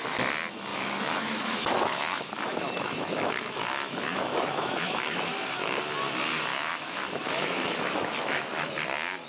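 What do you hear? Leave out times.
Off-road dirt bike engines revving and running, rising and falling with the throttle.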